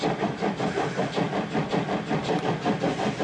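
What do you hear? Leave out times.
German 2-10-0 steam freight locomotive working hard, its loud exhaust beats chuffing in a steady, rapid rhythm. The beats grow steadily louder as it approaches.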